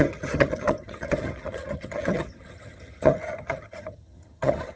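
Rigid 3D-printed PLA helmet pieces being handled and fitted together: light clicks, knocks and rubbing of plastic against plastic, with a louder knock a little after three seconds in and another just before the end.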